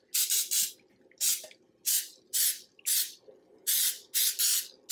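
Aerosol can of PAM baking spray fired in about a dozen short hissing spurts, roughly two a second, coating the inside of a metal bundt pan with nonstick spray.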